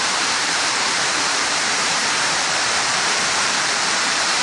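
Floodwater rushing down a garage ramp into a flooded underground car park: a loud, steady torrent.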